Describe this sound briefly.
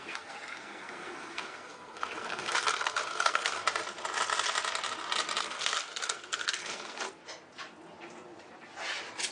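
Wide steel trowel scraping across wet cement and the metal rails, smoothing the surface in gritty, rasping strokes.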